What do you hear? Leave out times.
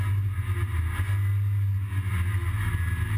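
Seat Leon Supercopa race car's engine heard from inside the cabin under racing load, its pitch rising and falling as the driver works the throttle and gears.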